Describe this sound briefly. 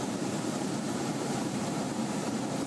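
Hot-air balloon's propane burner firing in one long, steady, loud blast.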